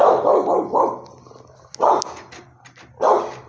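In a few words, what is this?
dog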